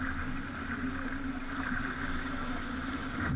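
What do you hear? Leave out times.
Pogo 30 sailing yacht under way: a steady engine drone with water and wind noise, and a few short low thumps.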